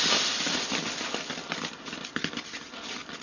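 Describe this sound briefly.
Two small class 1 ground fountains, a Komet Small Pagoda and a Weco Flitze Feuerstein, spraying sparks with a steady hiss and crackle.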